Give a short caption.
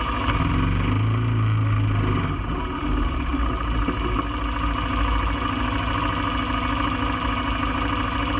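1995 Honda Foreman four-wheeler's single-cylinder engine running.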